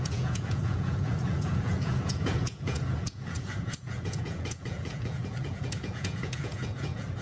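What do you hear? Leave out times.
Hand hammers striking steel on block anvils in quick repeated blows, over the steady drone of running workshop machinery.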